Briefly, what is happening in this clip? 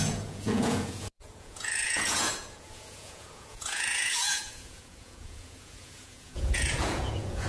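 Drongo calls used as a lure.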